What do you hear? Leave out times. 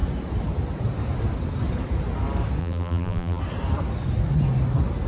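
Outdoor lakeside ambience: a steady low rumble, from wind or distant traffic, with scattered short bird calls over it.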